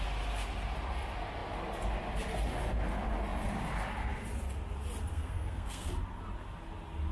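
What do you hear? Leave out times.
Street traffic: a vehicle passing.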